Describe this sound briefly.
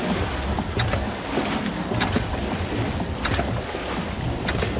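Dragon boat being paddled.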